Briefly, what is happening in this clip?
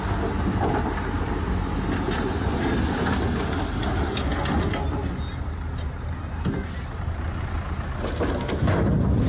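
Heavy earthmoving machinery running steadily, its engine rumble constant.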